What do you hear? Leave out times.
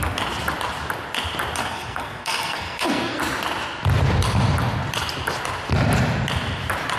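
Table tennis rally: a long run of sharp clicks as the celluloid ball strikes the bats and the table.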